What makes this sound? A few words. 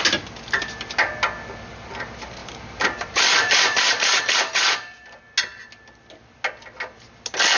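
ratchet wrench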